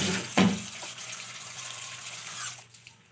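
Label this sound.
water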